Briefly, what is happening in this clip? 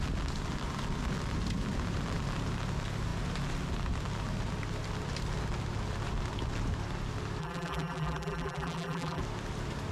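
Rain falling steadily.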